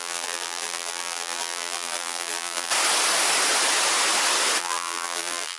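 Steady rushing of a waterfall and its stream, an even wash of falling water that cuts off abruptly just before the end.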